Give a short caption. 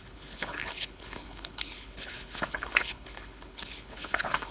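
Pages of a photo book being turned one after another, with short, irregular paper rustles and flaps at each turn.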